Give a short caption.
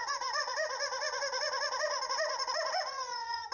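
Yellow rubber screaming-chicken toy squeezed over and over, giving loud honking squawks in quick succession, in long runs broken by a few short pauses.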